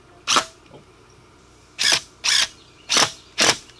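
Cordless drill driving a screw into a wooden door sill in short trigger bursts: five brief bursts, one about half a second in, then two pairs from about two seconds in.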